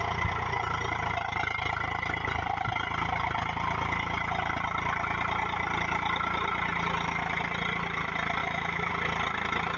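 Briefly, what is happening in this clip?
Eicher farm tractor's diesel engine running steadily under load while pulling a spring-tine cultivator through the soil.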